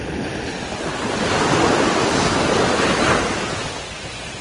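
Ocean surf on a beach: a wave breaks and washes in, the rush swelling through the middle and dying down about four seconds in, with wind buffeting the microphone underneath.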